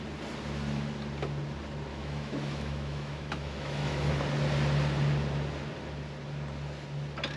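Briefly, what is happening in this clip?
Sailing catamaran's diesel engine running steadily under way, a low drone under wind and water noise. A few sharp clicks come from the winch and rope clutches being worked as the genoa is let out.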